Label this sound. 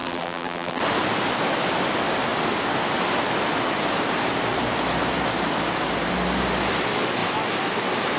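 river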